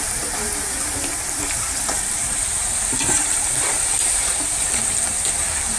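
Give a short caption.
Onion ragi pakoda fritters deep-frying in hot oil: a steady high sizzle, the fritters well cooked. A few light clicks scattered through it as a wire spider skimmer stirs them against the aluminium kadai.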